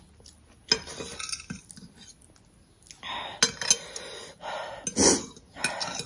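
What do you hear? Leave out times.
Metal fork and spoon scraping and clinking against a plate as the last of the sauce is gathered up, with close-up chewing in between.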